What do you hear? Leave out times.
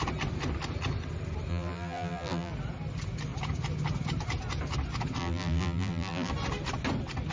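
Street-food kitchen din: gas burners under omelette pans with a steady low rumble and constant rapid crackling, and indistinct voices in the background.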